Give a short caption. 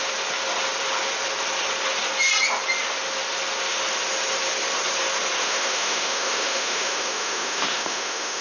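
Bottling-line machinery running.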